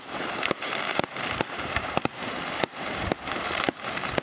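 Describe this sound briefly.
Aerial fireworks display.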